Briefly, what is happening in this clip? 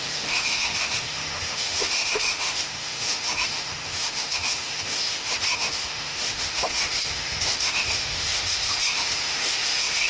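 Cleaver cutting raw meat on a round wooden chopping board: faint, irregular taps and scrapes as the blade slices through the meat and meets the wood.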